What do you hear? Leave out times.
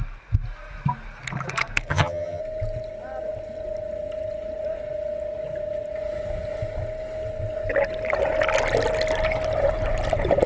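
Swimming-pool water heard through an underwater camera as a swimmer swims butterfly past.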